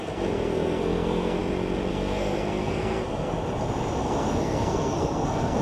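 Motorcycle engine running steadily as the bike is ridden, with wind rush on the microphone. A little past halfway the engine tone drops away, leaving a steady rush of wind and road noise.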